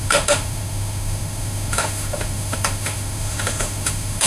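A scattering of light clicks and taps, about seven at irregular intervals, the loudest near the end, over a faint steady low hum.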